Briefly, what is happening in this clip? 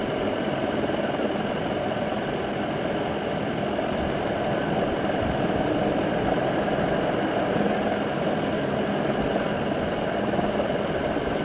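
Fire truck engine idling steadily.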